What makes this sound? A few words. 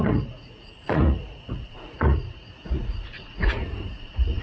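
thumps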